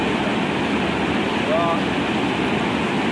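Steady rush of white water pouring over a river weir. A brief voice sound comes about halfway through.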